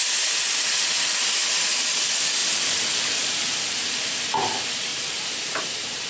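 Milk being poured into a hot frying pan of ghee-roasted semolina, sizzling and hissing with steam; the hiss slowly dies down as the milk settles. Two short knocks come near the end.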